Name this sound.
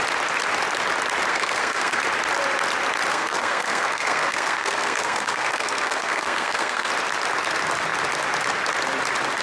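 applause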